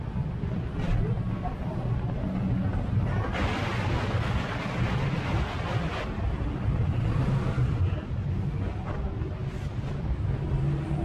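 Busy street background of low rumble and distant voices. A louder rushing hiss swells about three and a half seconds in and dies away two to three seconds later.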